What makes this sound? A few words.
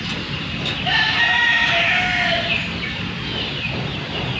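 rooster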